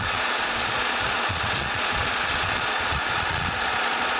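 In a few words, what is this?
metal lathe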